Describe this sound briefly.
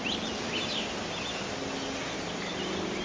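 Woodland ambience: small birds chirping and singing over a low steady hum, with the sound dipping briefly a few times at cuts.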